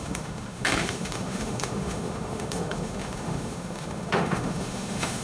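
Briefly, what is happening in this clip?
Atlantic salmon kabobs sizzling on a gas grill over flaring flames, a steady faint sizzle. Sharp clicks and clanks of metal tongs against the grill, scattered through it, are the loudest moments.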